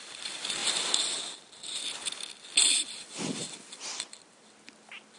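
Soft rustling and scuffing against a blanket close to the microphone, with one sharp click about three seconds in, then it dies away to quiet.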